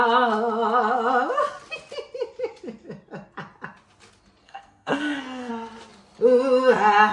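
A woman's voice: a long wavering excited cry, then a string of short laughs, then more laughing and exclaiming near the end.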